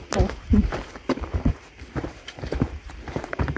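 Footsteps of hikers walking on a dirt forest trail strewn with dry leaves and twigs: uneven crunches and knocks, the sharpest one just after the start.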